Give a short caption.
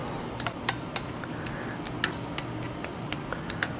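Torque wrench ratcheting on small-block Chevy 350 intake manifold bolts: an irregular scatter of sharp metallic clicks as the bolts are brought up to the first torque step of 50 inch-pounds, over a steady low hum.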